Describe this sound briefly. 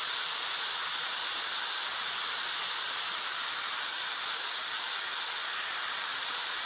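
Electric angle grinder running at high speed while grinding and shaping a PVC pipe knife handle, its whine wavering as it bears on the work.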